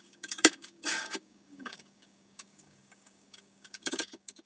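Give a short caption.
Clicks, knocks and rattles of a Ferex 216 mm sliding mitre saw being handled on a wooden table as its head and moving parts are worked by hand.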